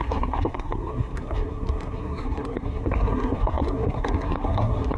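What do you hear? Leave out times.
Mountain bike riding fast down a leaf-covered dirt trail, heard from a camera on the rider: tyres rolling over dirt and dry leaves and the bike rattling with many quick knocks over bumps, with a steady low rumble.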